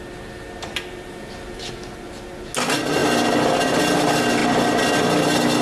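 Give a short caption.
Drill press running.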